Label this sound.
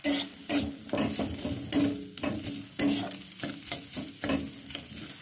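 spatula stirring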